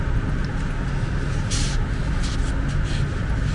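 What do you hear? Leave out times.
A steady low background rumble with no clear source, with a few faint short clicks and rustles as fine LED garland wire is handled between the fingers.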